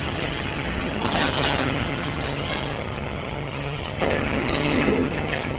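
Automatic glass entrance doors of a store sliding open, with rushing and a low rumble of wind and street noise. The noise swells twice, loudest about one and a half seconds in and again about four seconds in.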